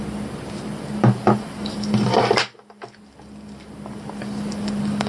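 A few sharp knocks and clicks from metal scope-mount parts being handled at a workbench, over a steady low hum. The sound drops out suddenly a little over halfway through, then the hum returns.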